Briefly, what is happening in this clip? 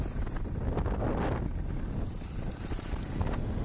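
Wind rushing over the microphone of a riding trials motorcycle, with the bike's engine running underneath, the rush swelling and easing as speed changes.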